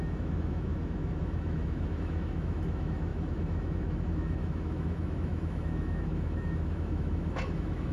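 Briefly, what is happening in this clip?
Heavy diesel engines of a Cat 6020 hydraulic mining shovel and a haul truck running in a steady low drone while the shovel digs into coal.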